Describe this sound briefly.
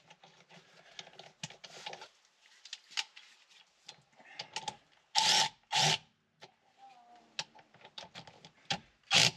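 Ratchet clicking as the steering wheel centre bolt is run in and tightened.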